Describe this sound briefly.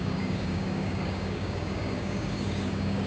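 Steady low outdoor rumble, with a few faint bird chirps scattered through it.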